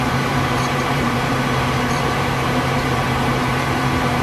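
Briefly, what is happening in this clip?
Steady whir and hum of a running desktop PC's cooling fans and power supply, a constant low drone over an even hiss.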